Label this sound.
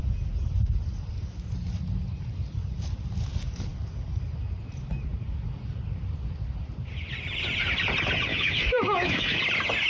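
chickens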